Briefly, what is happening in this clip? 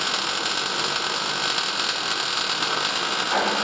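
Electric welding arc crackling and hissing steadily as a continuous bead is run around a half pipe, the arc held without a break.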